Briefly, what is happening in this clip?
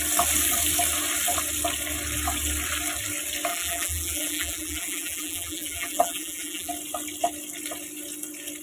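Hot oil sizzling in a frying pan as nigella seeds, dried red chillies and a bay leaf fry in it, with scattered spits and pops.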